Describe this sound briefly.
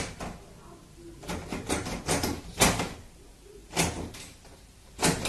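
Cat jumping at and hanging from a lever door handle: a run of sharp clacks and knocks as the handle rattles and the wooden door bangs in its frame.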